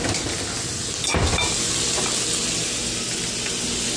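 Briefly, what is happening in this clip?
Beef, shrimp and vegetables sizzling in a wok, stirred with spatulas that scrape and tap against the pan.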